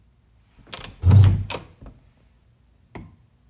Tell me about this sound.
Sound effects > Objects / House appliances
Bedroom door in a house being closed and opened. Door is a little difficult to shut.